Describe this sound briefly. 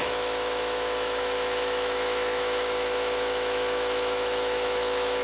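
Power tool in a few short bursts.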